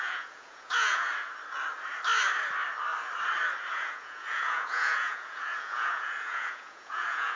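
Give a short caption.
A large flock of rooks cawing continuously, many calls overlapping into a dense chorus with louder single caws standing out. It is a wintering flock gathering at an assembly site shortly before dusk.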